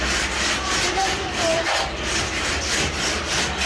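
Repeated hand-worked rubbing strokes against a puttied plaster wall, a few strokes a second, as the surface is smoothed before painting.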